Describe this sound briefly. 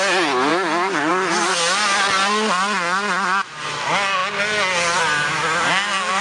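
Honda CR125 two-stroke motocross bikes with full Pro Circuit exhausts, revving hard. The engine pitch rises and falls again and again as the riders work the throttle and gears through the track.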